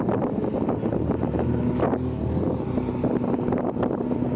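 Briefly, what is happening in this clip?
Two 2-litre VW Golf engines, a non-turbo Mk1 and a turbocharged Mk7 GTI, running at raised revs side by side on a drag-strip start line, waiting for the launch.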